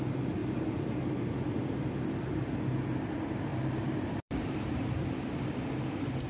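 Ford Focus engine idling steadily, heard close up in the engine bay as an even hum, cut off for an instant a little past halfway.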